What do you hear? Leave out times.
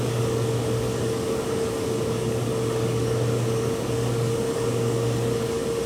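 Steady drone of a Fokker 50's twin turboprop engines and propellers heard from the cockpit, a low hum that wavers and swells.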